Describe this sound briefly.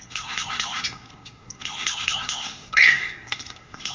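Lyrebird singing.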